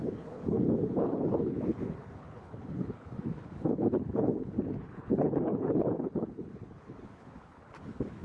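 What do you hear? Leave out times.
Wind buffeting the microphone in irregular gusts, rising and falling throughout.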